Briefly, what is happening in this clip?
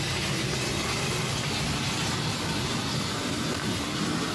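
Steady rush of flowing stream water, with a few sharp clicks.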